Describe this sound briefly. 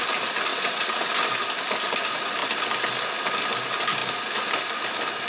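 Countertop blender running on high, blending a thick berry smoothie with chunks of ice that are not yet fully crushed. Scattered sharp knocks from the ice rattling in the jar sound like rocks.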